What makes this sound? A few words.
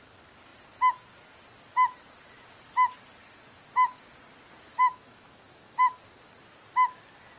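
owl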